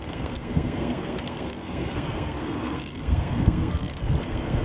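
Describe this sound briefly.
Socket wrench working the connecting rod cap bolts of a Cummins QST30 diesel, loosening a cap to read the bearing clearance: short bursts of metal clinking and clicking, with a couple of dull knocks later on, over a steady background hum.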